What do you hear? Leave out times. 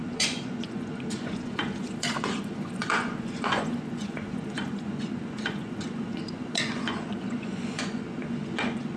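Metal slotted spoon stirring raw rice into tomato stock in a metal pot: irregular clinks and scrapes of the spoon against the pot.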